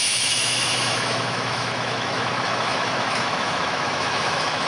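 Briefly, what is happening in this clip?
Fire apparatus engines running steadily at a fire scene.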